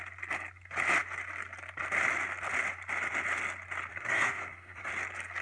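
Thin plastic wrapping of a large multi-roll pack of kitchen paper crinkling and rustling as it is handled, in irregular surges.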